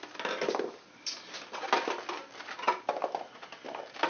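Boxed Eaglemoss Scimitar starship model being shaken, with loose pieces rattling and clattering irregularly inside the box. The rattle is the sign of a model broken in shipping: a large section has snapped clean off.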